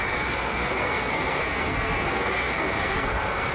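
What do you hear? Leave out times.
TransPennine Express Class 802 train running past along the line next to the platform: a steady, loud rumble of the moving train.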